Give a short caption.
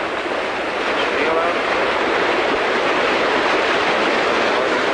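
Whitewater rapids rushing, a loud, steady wash of water noise.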